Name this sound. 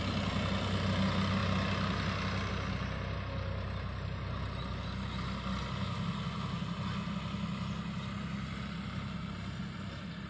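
tractor engine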